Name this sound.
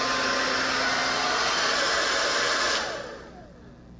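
hair dryer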